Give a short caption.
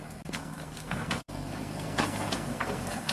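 A heavy vehicle's engine running steadily.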